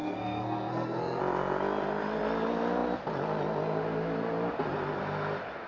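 Engine of an open-cockpit sports prototype racing car accelerating hard past, its pitch rising through the gears with two quick upshifts about three and four and a half seconds in. The sound then fades as the car pulls away.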